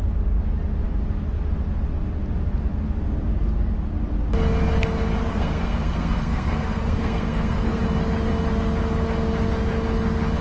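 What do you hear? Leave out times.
Steady low rumble of a large ferry's engines and deck machinery heard from the open top deck.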